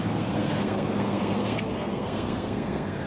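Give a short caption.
Steady urban traffic noise with a low hum.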